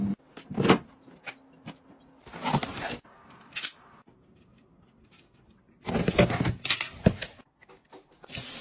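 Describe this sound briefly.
A run of short handling sounds from household gadgets.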